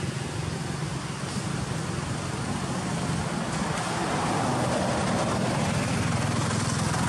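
Steady low rumbling background noise that swells louder in the second half.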